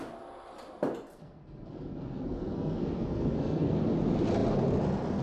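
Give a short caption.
Two Hot Wheels diecast monster trucks rolling down orange plastic drag track: a continuous rumbling rattle of wheels on the track.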